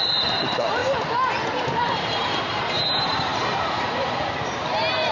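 Indoor volleyball rally sounds in a large, echoing hall: short sharp ball contacts and brief sneaker squeaks on the sport court, over a steady murmur from the crowded hall.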